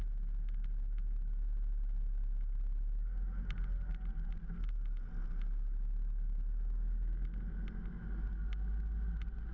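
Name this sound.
motorcycle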